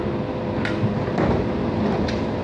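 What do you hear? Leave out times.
A steady mechanical hum holding a few even tones, with a handful of light clicks and knocks.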